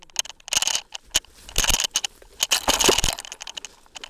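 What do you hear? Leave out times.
Running footsteps crunching through dry leaf litter, with branches and brush scraping past and twigs crackling.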